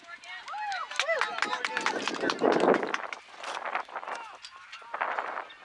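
Scattered distant shouts and calls of people across an open soccer field, with a run of sharp short taps in the middle.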